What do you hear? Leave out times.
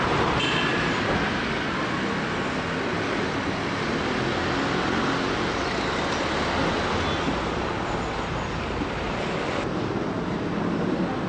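Street traffic noise.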